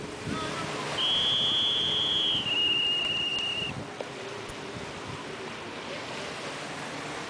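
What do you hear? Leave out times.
Sea surf washing ashore with wind buffeting the microphone, a steady rushing noise.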